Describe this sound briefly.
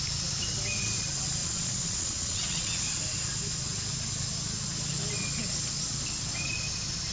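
Steady high-pitched insect chorus, with a low steady hum underneath and a few brief faint chirps scattered through.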